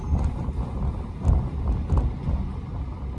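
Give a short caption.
Road noise inside a car driving on wet, slushy pavement.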